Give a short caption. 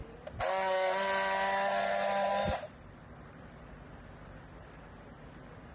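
Battery-powered handheld strapping tool on a plastic strap: a short motor whine.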